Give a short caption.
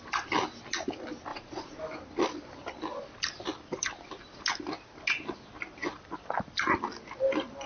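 Close-miked chewing and lip-smacking of a man eating rice and mithun meat with his fingers: an irregular run of many short, sharp wet mouth clicks.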